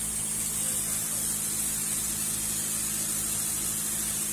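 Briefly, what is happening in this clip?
A fishing boat's engine running steadily under way, with water rushing and splashing along the hull.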